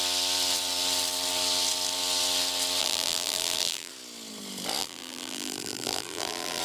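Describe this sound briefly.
Tabata 32 cc two-stroke backpack brush cutter running at high throttle while its eight-line nylon trimmer head cuts tall grass.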